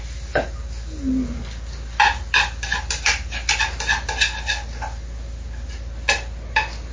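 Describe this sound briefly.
Dishes and kitchen utensils being handled, a scatter of light clinks and knocks with brief ringing.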